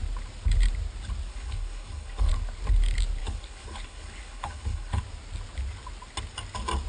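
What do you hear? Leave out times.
Water splashing at a kayak's side as a hooked salmon is brought alongside, with irregular knocks and low thumps on the hull.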